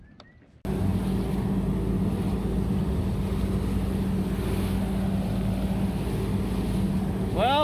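Bass boat running at speed: a steady outboard motor drone mixed with wind and water rushing past the hull. It comes in suddenly about a second in, after a few faint clicks.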